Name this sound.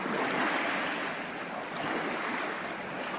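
lake waves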